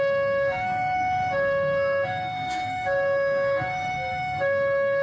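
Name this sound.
level crossing alarm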